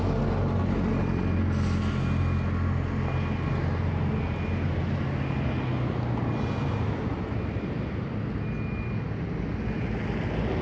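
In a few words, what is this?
road traffic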